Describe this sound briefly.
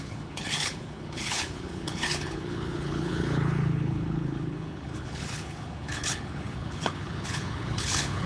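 Repeated scraping strokes of a hand tool across sidewalk pavement, clearing caked dirt and grass.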